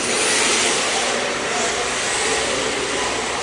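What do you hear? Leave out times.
Radio-controlled drift cars sliding around an indoor track.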